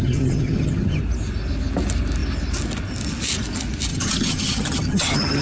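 Low muffled rumble of clothing shifting against the microphone as a steering stabilizer shock is pushed in by hand, with a few faint knocks about 1.5, 3.2 and 4.5 seconds in.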